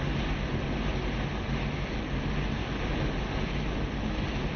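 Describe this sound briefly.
Snack-food processing machinery running with a loud, steady mechanical drone over a constant low hum.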